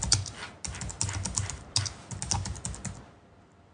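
Typing on a computer keyboard: a quick run of keystrokes that stops about three seconds in.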